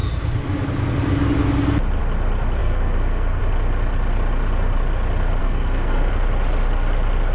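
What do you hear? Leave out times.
Heavy diesel truck engine running, with the sound jumping abruptly several times as if between separate stretches of driving.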